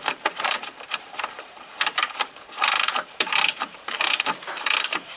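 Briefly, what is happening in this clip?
Hand ratchet and socket clicking as it turns in the screw that holds the coolant overflow tank.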